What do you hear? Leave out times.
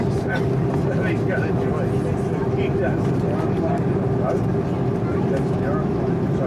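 Steady cabin drone of an Airbus A330-200 taxiing, heard from a window seat: engines at low power and cabin air, with a constant hum at one pitch and no spool-up. Faint passenger voices sit under the drone.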